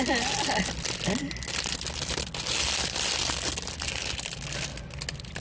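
Thin plastic salad-kit and crouton bags crinkling and rustling in the hands as croutons are shaken out of their bag onto the lettuce, with many small irregular crackles.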